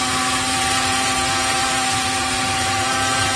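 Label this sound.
toy train motor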